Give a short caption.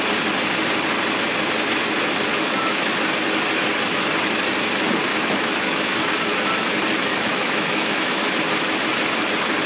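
Farm tractor's engine idling steadily.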